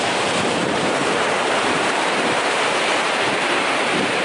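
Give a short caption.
Ocean surf breaking and washing up the shore, a steady rush that swells and eases, with wind buffeting the microphone.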